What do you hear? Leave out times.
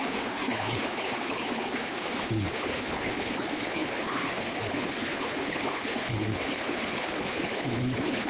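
Steady rushing of a shallow stream running over rocks.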